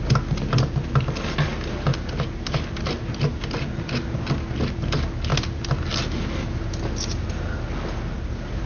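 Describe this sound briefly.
Irregular small metal clicks, taps and scrapes as a hand tool turns out the two mounting screws of a solenoid valve on a pneumatic ball-valve actuator and the screws and valve are handled and set down.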